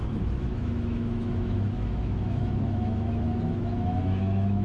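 Electric suburban train's traction motors humming steadily, with a whine that starts slowly rising in pitch about halfway through as the train picks up speed.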